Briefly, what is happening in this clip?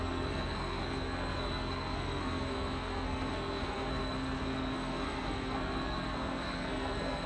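PVC coil mat extrusion line running: a steady, dense machine noise with a thin, high, steady whine over it.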